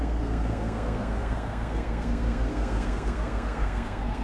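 Steady low rumble with a faint hiss of background noise.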